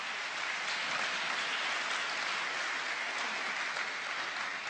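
Audience applauding, building to full strength about a second in and dying away near the end.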